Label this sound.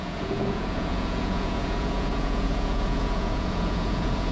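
car engine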